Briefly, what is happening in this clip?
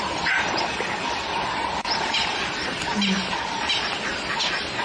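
Birds calling.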